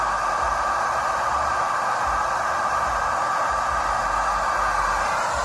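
Vacuum cleaner motor running steadily, an even whooshing hum.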